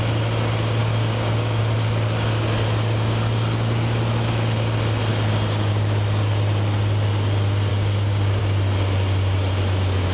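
Light aircraft's piston engine and propeller running with a steady drone while coming in to land on a grass strip. The engine note drops a little in pitch near the end.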